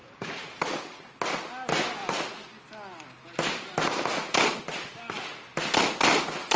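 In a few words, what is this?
handgun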